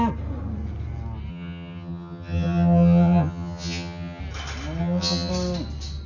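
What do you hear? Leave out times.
A herd of beef cows and calves bawling, one drawn-out call overlapping the next without a break, as the calves are sorted off from their mothers. Now and then a sharp knock cuts through.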